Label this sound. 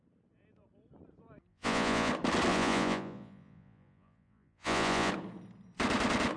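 machine gun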